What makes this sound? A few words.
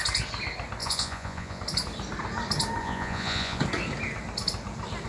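bird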